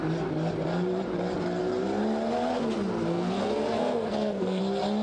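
Off-road competition truck's engine revving hard under load. Its pitch rises and falls every second or two as the throttle is worked, climbing steadily near the end.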